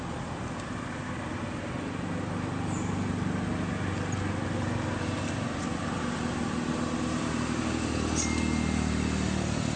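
A motor vehicle engine running steadily, its low hum drifting slightly in pitch, with a short click about seven and a half seconds in.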